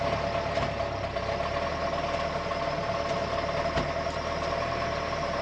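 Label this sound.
boat engine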